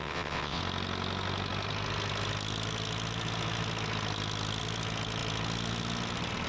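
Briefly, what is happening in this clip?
Farm tractor engine running steadily as the tractor drives across the field, its pitch shifting a few times.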